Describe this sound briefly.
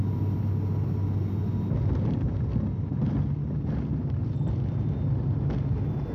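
Airliner's engines and rolling noise heard from inside the cabin as the plane slows on the runway after touchdown, a steady loud rumble with a low hum.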